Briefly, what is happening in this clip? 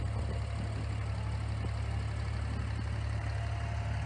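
Inboard diesel engine of a wooden abra water taxi running steadily under way: a loud, even low drone with a thin steady whine above it.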